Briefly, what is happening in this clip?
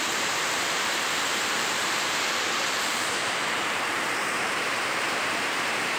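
Heavy rain pouring down in a dense, steady hiss, loud and unbroken.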